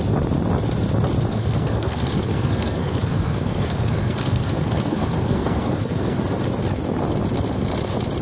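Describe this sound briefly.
Vehicle running along a rural road.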